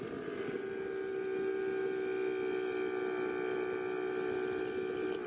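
Outboard motor running at a steady high speed under load, towing a tube: an even droning hum that shifts slightly in pitch near the end.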